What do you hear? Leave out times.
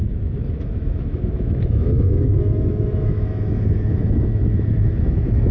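50cc scooter engine running while riding, over a steady low rumble.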